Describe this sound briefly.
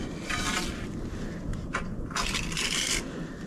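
Small brushed electric motor of a Losi Mini-B 1/16 RC buggy whining in several short bursts.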